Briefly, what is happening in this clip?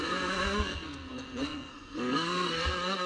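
Motocross bike engine heard from on board, revving up and dropping back over and over as the rider accelerates, shifts and rolls off around a dirt track, with wind rumbling on the microphone.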